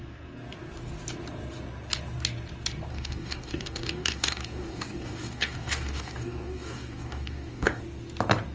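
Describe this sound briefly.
Handling noise from a hard plastic toy lizard.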